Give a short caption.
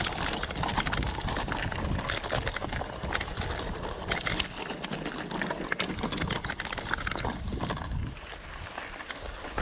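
Mountain bike clattering and rattling as it rides over a rough natural trail: a dense, irregular run of clicks and knocks that goes on without a break.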